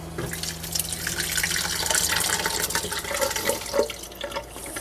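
Curds and whey poured from a pot into a cheesecloth-lined colander in a sink, the whey splashing and draining through the cloth. A few light knocks of the pot come near the end.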